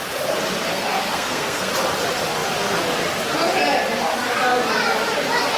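Indistinct crowd chatter: many voices talking at once, none clear, over a steady hiss.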